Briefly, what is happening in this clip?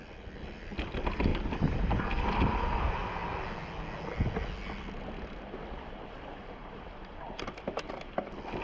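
Mountain bike riding over a rough trail: tyres on dirt and stones, with uneven knocks and rattles of the bike over bumps and wind buffeting the microphone.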